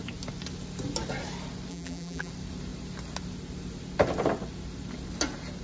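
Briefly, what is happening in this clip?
Pork skin pellets deep-frying in hot oil: a steady sizzle.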